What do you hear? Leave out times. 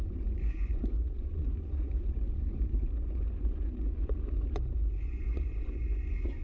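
Wind buffeting the microphone of a camera on a moving mountain bike, with the tyres crunching over sandy, gravelly ground and scattered rattles from the bike.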